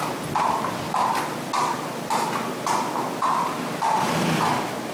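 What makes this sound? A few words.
horse hooves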